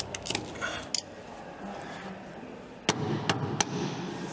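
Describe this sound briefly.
Hand hammer striking the steel hub of a tank's return roller: handling and scraping noise.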